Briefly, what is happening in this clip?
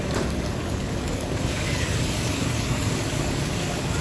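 Wok cooking in a large steel wok: liquid poured onto the hot pan sizzles, and a steel spatula clatters and scrapes against the pan.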